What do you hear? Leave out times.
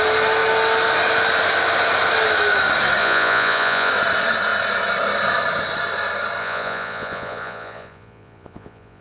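Table saw switching on abruptly, triggered by an automatic sensor.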